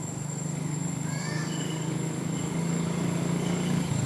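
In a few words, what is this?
engine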